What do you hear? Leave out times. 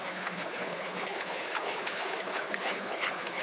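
Metal spatulas scraping and tapping on the stainless steel cold plate of a rolled ice cream stand, in short, irregularly spaced strokes over a steady low machine hum.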